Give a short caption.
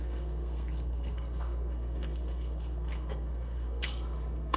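Eating at close range: chewing of chicken and rice with occasional fork clinks on a plate, and a few sharp clicks.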